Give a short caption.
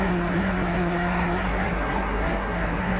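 A Class 56 diesel locomotive and its train of covered hopper wagons passing at speed: a steady rumble of engine and rolling wheels on the rails.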